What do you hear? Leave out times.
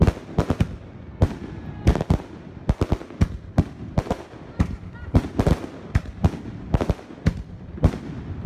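A 49-shot, 2-inch consumer firework cake firing volleys of five shells.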